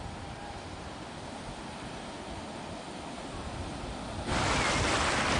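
Ocean surf breaking on a sandy beach, with some wind on the microphone. About three-quarters of the way through it jumps suddenly louder to the close wash of waves running up the shallows.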